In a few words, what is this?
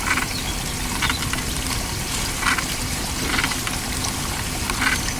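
water drip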